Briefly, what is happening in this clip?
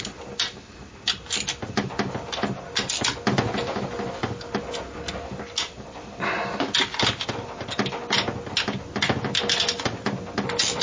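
Socket ratchet clicking and steel parts clacking as the cam gear train in a knucklehead crankcase is turned over by hand, being checked for drag. The clicks come in irregular bunches.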